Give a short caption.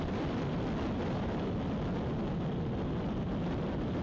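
Wind buffeting the outdoor nest camera's microphone: a loud, steady, low noise that stays unbroken throughout.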